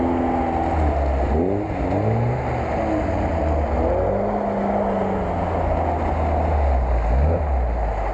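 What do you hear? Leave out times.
Engines of off-road vehicles revving up and down as they drive through mud one after another: Lada Nivas.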